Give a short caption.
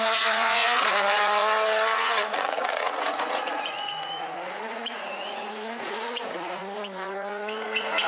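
Toyota Yaris WRC rally car's 1.6-litre turbocharged four-cylinder engine racing past, its revs climbing and dropping again and again through fast gear changes. This happens over several passes.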